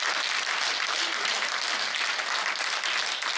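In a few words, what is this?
applause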